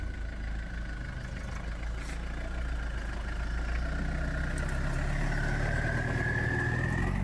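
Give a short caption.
Engines of off-road 4x4s, a Suzuki Vitara and a Toyota Land Cruiser, idling and revving in bursts as they work along a muddy trail.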